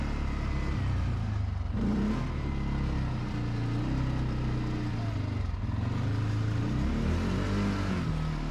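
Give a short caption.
CFMoto 450L ATV engine running under load, its revs rising and falling again and again as the quad is ridden.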